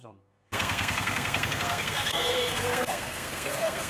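Tata bus's diesel engine idling with a steady rumble, faint voices of people around it; it cuts in abruptly under a second in, after a man's last spoken word.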